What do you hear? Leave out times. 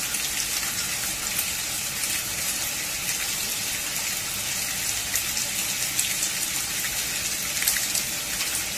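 Steady rain falling through tree leaves onto leaf-covered ground.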